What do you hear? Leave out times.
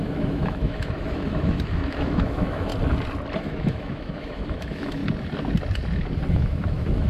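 Mountain bike rolling along a dirt trail: wind buffeting the microphone over a steady low rumble of tyres on the ground, with scattered sharp clicks and knocks.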